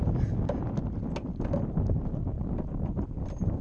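Wind buffeting the microphone in a steady low rumble, with scattered light clicks and knocks from a freshly landed largemouth bass thrashing in the plastic kayak.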